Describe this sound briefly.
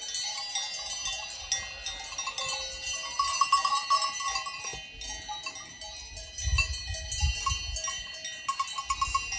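Many bells worn by grazing Alpine goats and cows, clanking and ringing irregularly and overlapping as the animals move and feed, with a few low rumbles now and then.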